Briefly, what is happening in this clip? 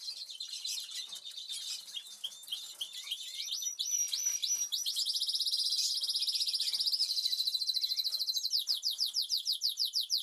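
Norwich canary singing: varied high warbled phrases.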